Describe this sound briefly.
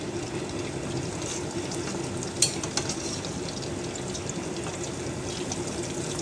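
Marinated chicken wings deep-frying in hot oil in a karahi: a steady sizzle with scattered small crackles and pops.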